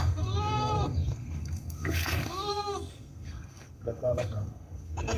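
Nagra goat kids bleating: a quavering bleat right at the start runs into a long bleat that rises and falls in pitch, and a second long bleat follows about two and a half seconds in. A short bleat and another quavering one come near the end.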